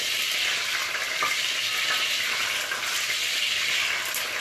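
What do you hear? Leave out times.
Whole octopus sizzling steadily as it is dipped into hot olive oil in a heavy pot, the dips that make the tentacles curl.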